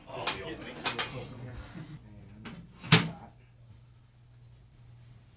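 Knocks and clatter of the metal doors and panels of a tabletop compartment fire-dynamics prop being handled, with one loud sharp bang about three seconds in, and brief voices.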